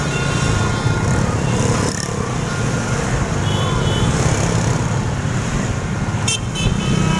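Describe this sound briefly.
Celebratory honking in motorbike traffic: several horns sound long held notes at once over the low running of scooter engines.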